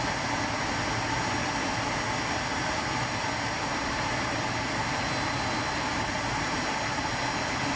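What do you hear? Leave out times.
Boeing 737 business jet on final approach with gear down, its twin jet engines making a steady rushing noise with a high whine.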